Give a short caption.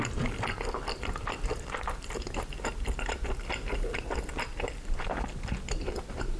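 Close-miked chewing and mouth sounds of someone eating gumbo over rice, a dense run of small clicks and squishes that keeps going without a break.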